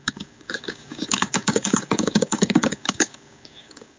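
Typing on a computer keyboard: a few scattered key clicks, then a fast run of keystrokes that stops a little after three seconds in.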